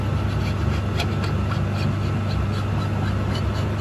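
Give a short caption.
Garage heater running with a steady low drone, with a few short scrapes of a Stanley blade across the alloy face of a sump plate.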